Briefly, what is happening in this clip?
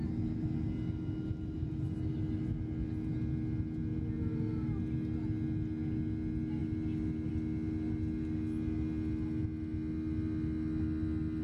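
Airliner engines at takeoff power heard from inside the cabin: a loud, steady rumble with a steady hum, through the takeoff roll and liftoff.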